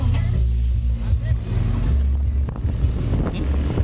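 Motorbike riding along a road, its engine running under heavy wind rumble on the microphone.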